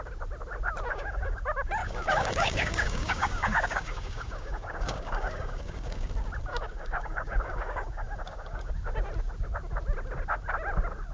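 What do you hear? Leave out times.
A flock of crowned and spotted sandgrouse calling: a continuous chatter of short, quick calls from many birds.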